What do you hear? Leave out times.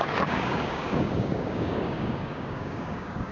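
A car driving over the level crossing and passing close by.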